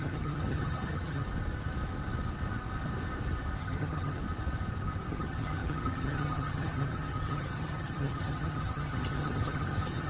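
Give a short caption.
Wind rushing and buffeting on the microphone of a camera riding along on a moving bicycle, a steady low rumble.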